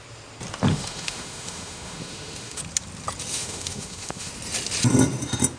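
Hot clay pots being lifted from a kiln on a wooden stick: scattered light clinks, knocks and scrapes of fired clay against the stick and kiln shelf. There is a sharp knock about half a second in, and a louder cluster of handling noise near the end.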